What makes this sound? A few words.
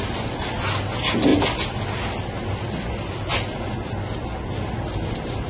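cloth wiping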